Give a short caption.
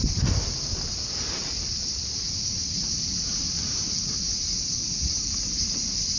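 A steady, unbroken high chorus of summer insects shrilling, with a few faint clicks and soft knocks of handling underneath.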